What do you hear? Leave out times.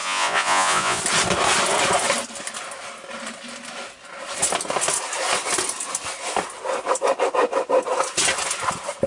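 A sheet of pink Saffiano cowhide leather, about 1.3 mm thick, being flexed, bent and pressed between fingers close to the microphone: irregular rustling and rubbing with small clicks, coming and going with short lulls.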